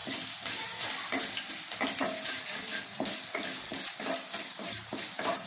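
Tempering of mustard seeds, cumin, lentils and crushed garlic frying in hot oil in a kadai, being stirred: a steady sizzling hiss with many irregular short crackles and clicks.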